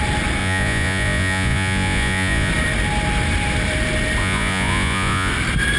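Distant emergency-vehicle siren: one slow wail starting about four seconds in and rising in pitch. It sits over a steady rumble of city traffic and wind, with a short knock near the end.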